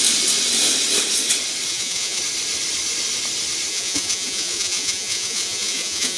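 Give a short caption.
K'Nex battery motor driving the plastic chain lift of a Speed Demon toy roller coaster: a steady whirring hiss with chain clatter.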